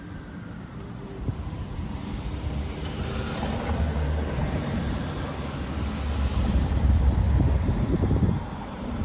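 Low vehicle rumble with a few steady hums, building through the middle and loudest near the end, with wind on the microphone.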